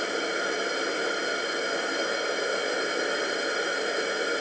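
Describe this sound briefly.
Propane turkey-fryer burner firing inside a fire-brick kiln.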